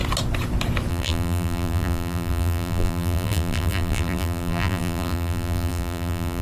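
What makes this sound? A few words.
object handling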